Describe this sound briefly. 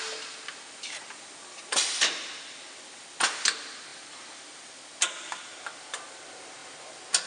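Pneumatic cylinders on a CNC wood router switched by the panel's push buttons.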